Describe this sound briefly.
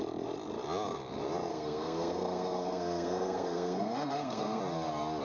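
Enduro dirt bike engine revving up and down over and over.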